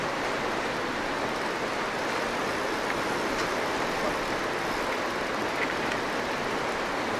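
Steady rush of a fast-flowing river's current running past the bank.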